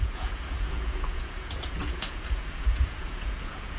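A few faint, separate clicks of computer keys, mostly about two seconds in, over a low steady hum.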